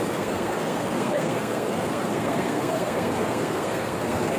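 Fast, rain-swollen mountain stream rushing through a narrow rock gorge: a steady, even rush of churning whitewater.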